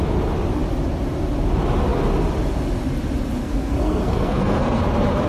wind draft loop 2
An indoor recording of a strong wind/draft blowing through the window/door gaps, edited to loop seamlessly.
air, airflow, ambience, blow, current, door, draft, gap, gust, home, house, household, loop, nature, storm, strong, weather, wind, window